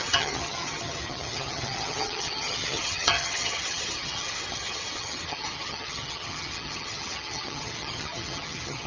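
Washed rice being stirred into hot seasoned liquid in a metal pot, with a steady sizzle and a metal spoon scraping and clinking against the pot, two sharper clinks about half a second in and near three and a half seconds in.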